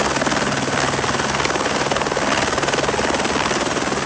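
Light helicopter running on the ground with its main rotor turning: a steady fast rotor beat with an even engine hum.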